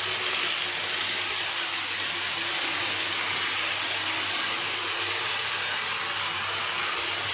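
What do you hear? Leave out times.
N-gauge model electric trains running on the layout's track: a steady high whine of the motors with wheel rumble.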